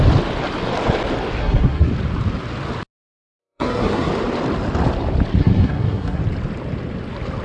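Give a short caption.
Wind buffeting the microphone over small waves washing across shallow reef rocks.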